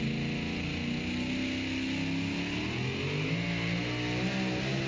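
Super Mod two-wheel-drive pulling truck's engine revving up as the truck launches and starts pulling the weight-transfer sled, its pitch climbing steadily and rising higher about three seconds in.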